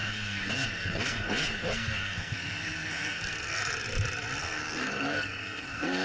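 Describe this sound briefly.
Dirt bike engine heard from the rider's helmet, revving up in repeated rising sweeps as the throttle is opened and shut through the turns and gear changes.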